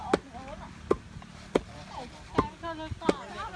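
A long wooden pestle pounding young rice grains in a mortar to flatten them into ambok: five sharp thuds, roughly evenly spaced, with people talking.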